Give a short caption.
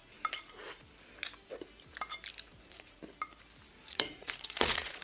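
Wooden spoon scraping and tapping on a glass plate as the last crumbs are scooped up: a scattered series of light clicks and scrapes.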